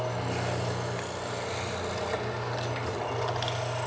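Hollow-chisel mortising machine's motor running steadily as its 3/8-inch square chisel and inner bit bore a shallow mortise, only about 3/16 inch deep, into hardwood. Near the end there is a click and the motor stops.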